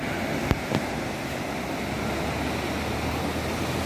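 Steady rush of ocean surf breaking on a beach, with wind buffeting the microphone. Two sharp clicks under a second in.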